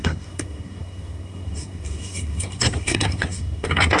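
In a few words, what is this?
hand tools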